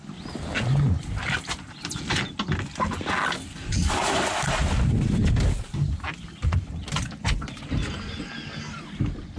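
A cast net thrown from a boat: knocks and rustles as it is handled, then a short noisy splash as it lands on the water about four to five seconds in.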